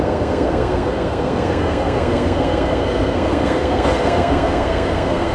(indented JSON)
{
  "title": "Av. Paulista - Bela Vista, São Paulo - SP, 01310-200, Brasil - São Paulos Subway - Consolação",
  "date": "2018-10-03 13:03:00",
  "description": "Inside Consolacão Subway station at Paulista Avenue, São Paulo, Brazil. Recorded with TASCAM DR-40 with internal microphones.",
  "latitude": "-23.56",
  "longitude": "-46.66",
  "altitude": "840",
  "timezone": "America/Sao_Paulo"
}